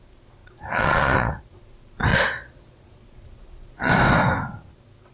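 A man's breaths close to the microphone: a long sigh about a second in, a short breath, then another long sigh about four seconds in, and a faint short breath near the end.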